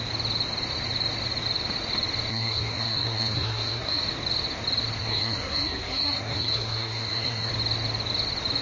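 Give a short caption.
A night insect chorus: a steady, high-pitched, rapid pulsing that never lets up. Under it runs a low hum that comes and goes.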